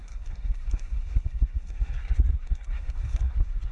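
Downhill bike ride on a rough dirt trail: a heavy low rumble of wind buffeting the microphone, broken by irregular sharp knocks and rattles from the bike over bumps.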